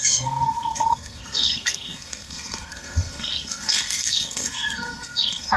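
Newborn kittens nursing: thin, high squeaky mews and light scratchy rustling of the woven plastic sack under them. Near the end comes a loud, rough burst of about a second.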